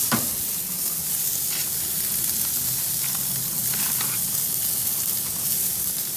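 Thin seasoned beef cecina sizzling on a hot grill grate, a steady hiss with scattered small crackles, and one sharp click about a third of a second in.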